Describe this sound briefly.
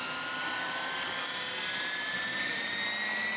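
Electric-converted Thunder Tiger Raptor 90 SE radio-controlled helicopter spooling up on the ground. The whine of its motor and gears rises steadily in pitch and grows louder as the main rotor speeds up.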